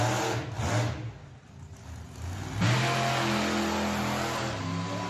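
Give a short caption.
Monster truck engine revving.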